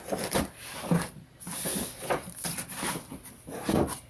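Kraft paper wrapping being unsealed and opened by hand, rustling and crackling in short irregular bursts.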